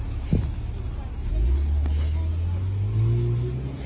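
A car driving by: a low engine hum comes in about one and a half seconds in, rises in pitch near the end, then fades. A short thump about half a second in.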